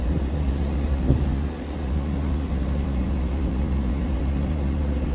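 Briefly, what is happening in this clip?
Fire engine's diesel engine running steadily, driving its water pump for the connected hose lines.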